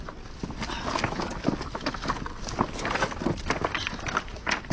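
Footsteps of several people scrambling over loose riprap rocks, with stones knocking and clattering underfoot in an irregular run of sharp clacks.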